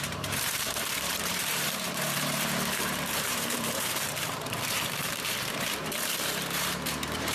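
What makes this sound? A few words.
aluminium foil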